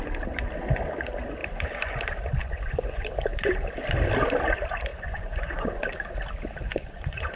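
Water gurgling and sloshing, with many small sharp clicks and pops scattered irregularly throughout.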